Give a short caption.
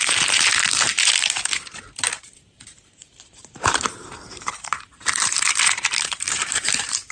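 Crinkly plastic wrapper being peeled and torn off a ball-shaped surprise-toy lollipop, after a few sharp taps and clicks.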